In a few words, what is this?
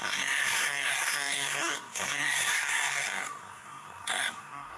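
grinder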